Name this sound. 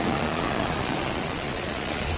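ocean waves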